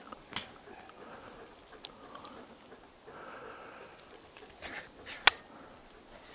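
Footsteps and rustling through tall grass and low brush, with scattered small snaps and one sharp click about five seconds in.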